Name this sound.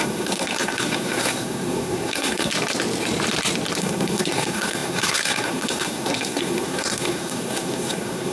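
candy packaging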